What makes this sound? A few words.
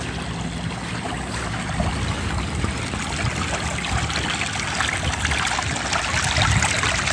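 stream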